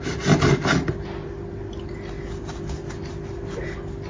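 Long knife sawing through a loaf of banana bread on a wooden cutting board: a quick run of scraping strokes in about the first second, then only a faint steady hum.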